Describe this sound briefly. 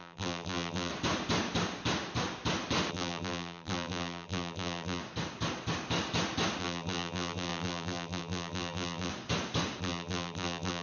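Flat side of a meat mallet pounding a butterflied raw chicken breast on parchment paper to thin its thick ends.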